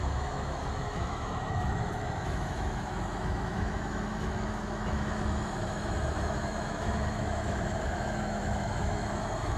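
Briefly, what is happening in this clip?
Heavy lorry's diesel engine running steadily under load as the truck hauls a full load of rubber-wood logs up a dirt track.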